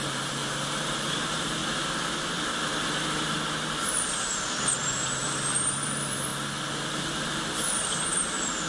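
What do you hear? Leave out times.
Ford Copa Truck race truck's diesel engine heard from inside the cab, pulling hard through the gears.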